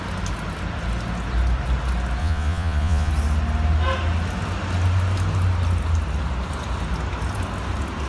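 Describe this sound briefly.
Water running from a tap into a stone fountain basin, over a steady low rumble.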